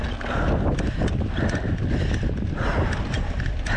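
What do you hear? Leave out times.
Mountain bike ridden fast over a dirt track, heard from a handlebar-mounted camera: wind buffeting the microphone and a steady tyre rumble, with frequent small clicks and rattles from the bike over the bumps.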